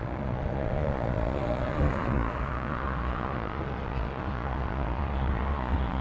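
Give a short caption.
Continuous road traffic noise from a multi-lane highway: a steady low rumble of passing cars and trucks that swells and eases slightly.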